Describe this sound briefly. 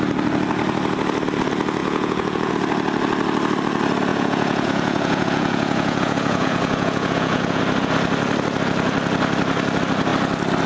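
Engine of an RC aerobatic model airplane (Gary Ward MX2) running steadily at idle while the plane sits on the ground.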